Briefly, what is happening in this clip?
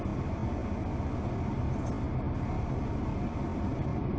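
Car engine and road noise heard from inside the cabin: a steady low rumble with a constant low hum.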